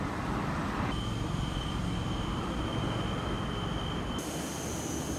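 Steady outdoor night background of road traffic noise. A thin, steady high tone joins it about a second in, and the background changes abruptly twice.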